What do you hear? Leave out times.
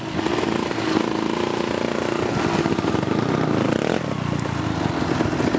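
ATV (four-wheeler) engine running under constantly changing throttle, its pitch rising and falling over and over, with scattered rattles and knocks from the machine over rough ground.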